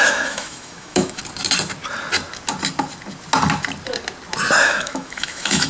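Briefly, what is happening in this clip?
Irregular small clicks and taps of hard plastic parts as a vacuum motor's black plastic end housing is handled and seated by hand over the armature and brushes.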